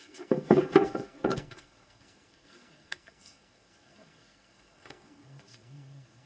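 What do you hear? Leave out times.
Hands handling a plastic PTZ video-conference camera, its lens head turned and tilted by hand.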